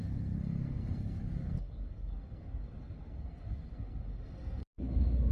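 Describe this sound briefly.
Low, steady engine rumble of motor traffic.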